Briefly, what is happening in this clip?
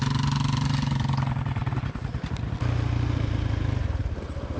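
ATV engine running as the quad is ridden along a dirt trail, its pitch rising and falling with the throttle.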